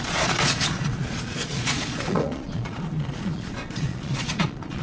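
Light plastic clicks and taps as a plastic egg carton is opened and handled beside a clear plastic egg organizer tray, a few sharper knocks scattered through.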